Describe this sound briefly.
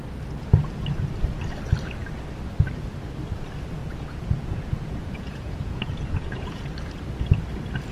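Sea kayak paddle strokes dipping into calm water, with water dripping and trickling off the blades and swishing along the hull.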